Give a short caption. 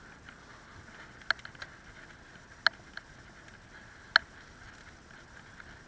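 Bicycle rolling along a paved path, with steady tyre and wind noise.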